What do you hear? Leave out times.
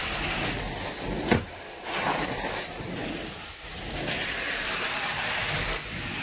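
Carpet-cleaning extraction wand working a carpet.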